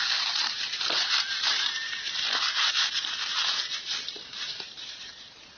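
Dry leaf litter rustling and crackling in irregular bursts as it is moved about and stepped on, dying down about five seconds in.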